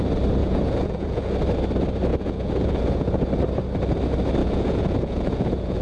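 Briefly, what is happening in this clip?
Loud, steady wind rumble on an exposed helmet-mounted microphone on a Honda CTX1300 motorcycle riding at speed, with a low steady hum beneath. The modular helmet's chin bar is raised, which the rider takes to be the cause of the wind noise.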